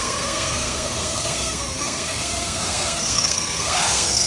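Rotor Riot RR5 FPV racing quadcopter's brushless motors spinning with a whine whose pitch keeps wobbling up and down, then a quick rising sweep about four seconds in as it lifts off the pad. The wavering whine is the audible sign of the quad's bad oscillation.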